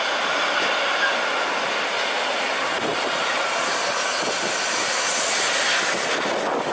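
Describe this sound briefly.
Train running on the line.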